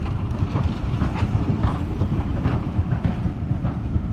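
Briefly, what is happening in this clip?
A train rolling past on a heritage railway: a steady low rumble with repeated sharp clicks from wheels running over rail joints.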